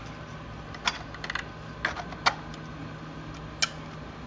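Plastic extruder cover being slid and pressed into place on a 3D printer's extruder, giving a handful of sharp, irregular clicks and taps, the loudest about halfway through.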